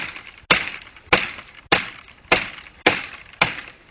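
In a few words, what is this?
knife chopping wood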